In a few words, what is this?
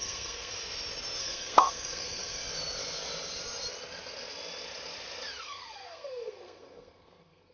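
miter saw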